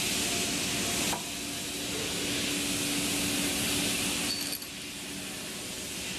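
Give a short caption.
Steady machine-shop noise: a constant machine hum under a broad hiss, with a few light metal clinks. The level drops suddenly several times.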